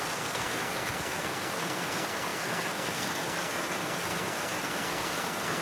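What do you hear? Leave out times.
Heavy rain pouring steadily, an even hiss that does not let up.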